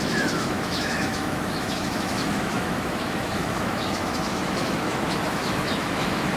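Steady low rumble of outdoor background noise, with small birds chirping faintly and repeatedly over it.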